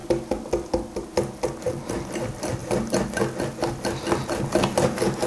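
Hand whisk beating cake batter in a glass bowl, the wires knocking and scraping against the bowl in a quick, even rhythm of about four to five strokes a second as flour is worked into the egg-and-oil batter.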